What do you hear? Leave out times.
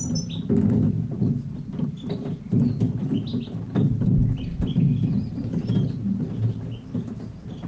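European goldfinches giving short, scattered chirping calls, with several sharp knocks and flutters as the birds hop and flap about their perches.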